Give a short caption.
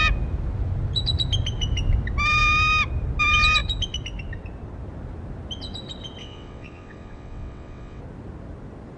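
Bald eagles calling: high, piping chatter in repeated bouts. Several loud, strained notes are mixed with runs of short falling chirps, over a low rumble of wind on the microphone.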